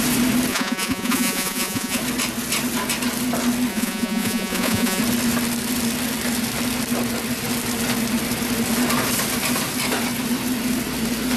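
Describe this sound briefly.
Onions and pancetta sizzling in a sauté pan on a gas range while the pan is flambéed, with occasional clinks of the pan and utensils. A steady low hum runs underneath.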